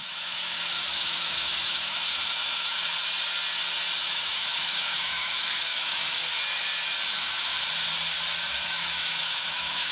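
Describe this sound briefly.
A few short knocks.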